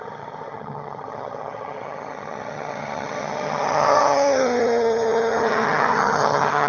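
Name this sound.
police siren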